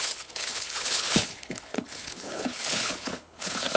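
Tissue paper crinkling and rustling as it is pulled off a jar, with a knock about one and a half seconds in.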